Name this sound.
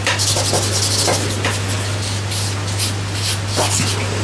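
charcoal drawing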